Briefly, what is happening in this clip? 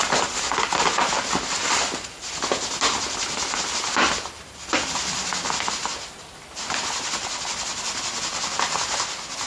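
Paper flour bag crinkling and rustling as oat flour is tipped and shaken out of it into a plastic mixing bowl.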